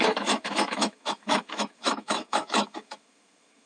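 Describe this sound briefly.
Clicks, scrapes and light rattles of a screwdriver, screws and the sheet-metal chassis and parts of a VHS video recorder being handled during disassembly, in irregular spells with short quiet gaps.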